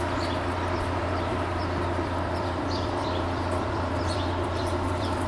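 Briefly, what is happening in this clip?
Small birds chirping again and again over a steady low hum.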